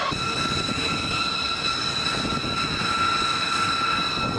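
Steady high-pitched aircraft turbine whine with overtones, over a low rumble.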